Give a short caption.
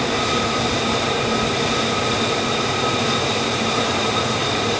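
F-35C's jet engine running steadily at idle, a constant whine made of several steady tones over a rushing noise.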